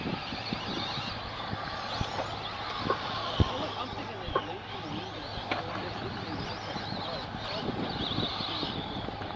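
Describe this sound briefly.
Electric RC off-road trucks racing on dirt. Their motors whine, rising and falling as they accelerate and brake, over tyre noise, with occasional sharp knocks from landings and hits.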